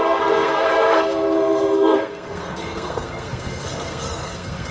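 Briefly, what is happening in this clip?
Passenger train's multi-chime air horn blowing several blasts.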